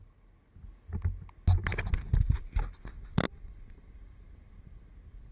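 Handling noise on the camera's housing: a cluster of irregular knocks and rubbing with deep thumps, ending in one sharp click, followed by a faint steady hiss.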